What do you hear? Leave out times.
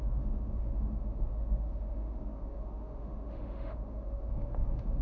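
Car driving, heard from inside the cabin.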